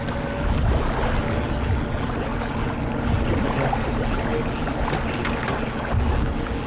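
Small fishing boat's outboard motor running steadily at trolling speed, a low even hum, with wind buffeting the microphone in a few low thumps.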